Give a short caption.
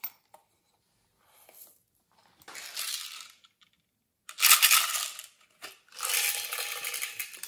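Hard plastic toy cases handled and opened by hand: scattered clicks, taps and rattles.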